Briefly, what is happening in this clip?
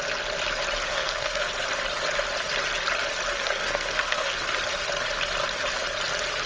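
Steady rain falling, an even hiss with a fine patter of drops, picked up by a trail camera's small built-in microphone and played back at double speed.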